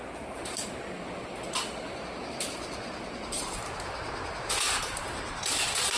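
Scattered light clicks and crackles from a split stick of firewood held into glowing charcoal on a grill grate, with a quick burst of louder crackles near the end.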